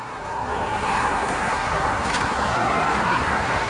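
Steady road traffic noise, a low rumble with a hiss, swelling over about the first second and then holding.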